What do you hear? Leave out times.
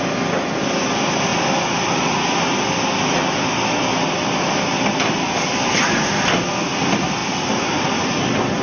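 Mazak Integrex-200IV ST CNC turning center running a machining cycle.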